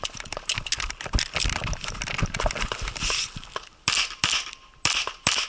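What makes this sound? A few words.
pistol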